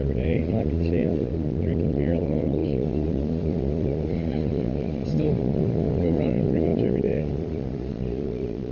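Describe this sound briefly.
A motor's steady drone, one tone that sinks slowly in pitch throughout, over a low rumble.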